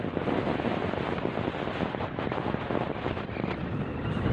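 Wind buffeting the phone's microphone while riding in the open back of a moving vehicle, over the steady noise of the vehicle and its tyres on the road.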